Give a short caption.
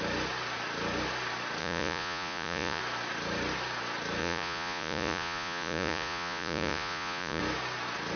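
Champion generator's Honda GX270-clone single-cylinder engine running on propane.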